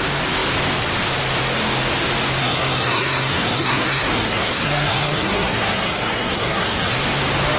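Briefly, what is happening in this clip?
Bigfoot monster truck's engine running loud and steady at high revs, heard over the wheels churning the dirt as the truck spins and pops up on its wheels.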